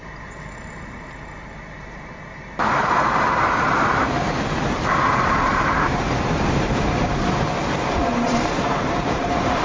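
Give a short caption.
Steady wind noise outdoors with a few light clicks.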